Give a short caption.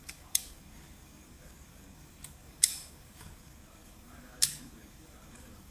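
Sharp plastic clicks, about six at irregular intervals, as the parts of a W5 Judgement Joker Beyblade spinning top are turned and fitted together by hand.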